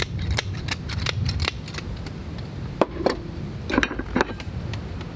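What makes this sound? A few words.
pepper mill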